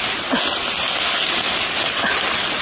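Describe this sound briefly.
Lychee tree leaves and twigs rustling and crackling irregularly as branches are pulled and bunches of fruit are picked.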